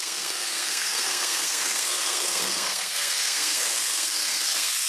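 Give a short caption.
Handheld power drill running as it bores through a sheet-metal patch plate and garage door skin, in two long runs.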